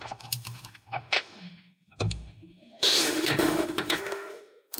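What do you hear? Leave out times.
Small magnetic balls clicking and rattling as they are snapped together and pushed into place, in several short rattly bursts with sharp clicks.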